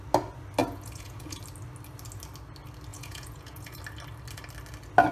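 Tamarind water being poured from a steel bowl into an aluminium pressure cooker of lentils and vegetables: a faint trickle and dripping of liquid, with a few sharp metal clinks, the loudest near the end.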